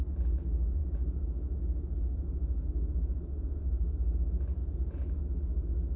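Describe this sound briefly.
Steady low rumble of distant ocean surf.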